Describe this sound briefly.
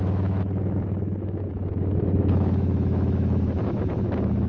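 Cruiser motorcycle engine running steadily at road speed, heard from the rider's seat, with small swells as the throttle changes through the curves.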